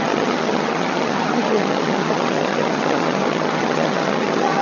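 Shallow rocky hill river running over stones and small rapids: a steady rush of flowing water.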